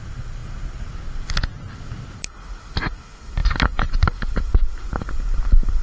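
A low rumble with a run of irregular knocks and clicks, loudest in the second half and stopping abruptly near the end.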